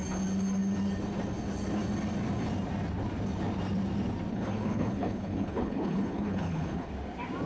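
Tosaden streetcar running on its street track: a steady low motor hum and rumbling wheel noise, with a thin high wheel squeal that dies away about two and a half seconds in.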